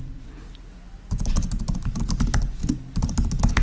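Typing on a computer keyboard: a run of quick key clicks that thins out for about a second shortly after the start, then picks up again in a dense burst before stopping near the end.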